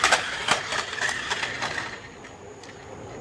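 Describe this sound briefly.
FastLane RC stunt car tumbling and driving down concrete steps.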